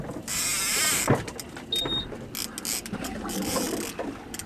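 Big-game fishing reel being cranked against a hooked tuna, clicking and ratcheting steadily, with a brief louder rush of noise about half a second in.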